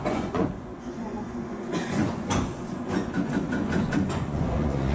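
London Underground Bakerloo line 1972 Stock train heard from inside the carriage: the doors close with a thud at the start, then the train runs on with a low rumble and a quick run of sharp clicks in the second half as it pulls away.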